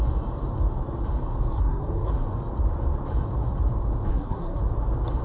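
Steady low rumble of a car driving at highway speed, mostly tyre and road noise with the engine, heard from inside the cabin.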